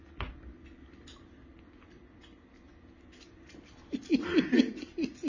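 A small dog's claws clicking and pattering on a hard floor after a knock about half a second in. Then, about four seconds in, a rapid run of rustling with short sounds that rise and fall in pitch as the dog noses into a paper bag.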